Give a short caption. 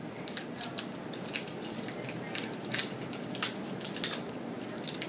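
A bunch of metal keys jingling and clinking as their key rings are clipped onto a carabiner.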